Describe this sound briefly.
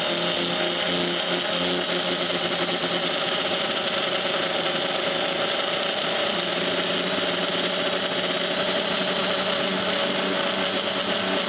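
Electric motors and propellers of a Quadrixette 30 FPV quadcopter, recorded by the GoPro riding on it: a loud, steady multi-pitched whine whose pitch drifts up and down a little as the throttle changes.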